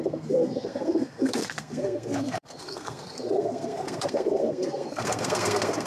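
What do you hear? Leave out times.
Domestic pigeons cooing continuously in a loft, a low warbling murmur.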